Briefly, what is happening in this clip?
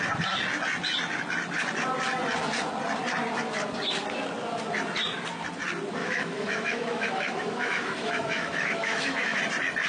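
Domestic ducks quacking in a poultry yard, a dense run of irregular calls, with turkeys among the flock.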